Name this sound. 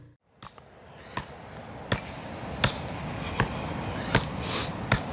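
motorcycle engine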